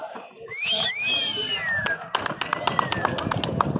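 Sharp knocks in quick succession in the second half, from the ball and hands striking during a frontón handball rally. Before them comes a high call that glides up and then down.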